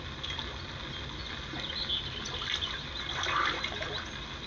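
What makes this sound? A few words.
fish splash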